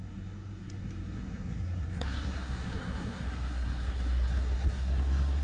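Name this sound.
car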